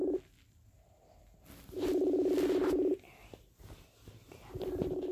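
Outgoing call ringing on an iPad, heard through its speaker while the call goes unanswered. A steady tone lasts about a second and repeats every few seconds: one ring ends just after the start, another comes about one and a half seconds in, and a third begins near the end.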